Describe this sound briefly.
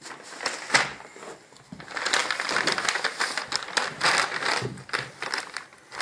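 German Shepherd gnawing and licking a large raw soup bone, with wet crunching and scraping of teeth on bone and meat, and the brown paper beneath it crinkling. It comes in bursts with short pauses.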